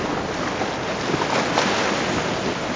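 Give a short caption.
Waves washing onto the shore in a steady rush that swells louder several times as they come in, with wind.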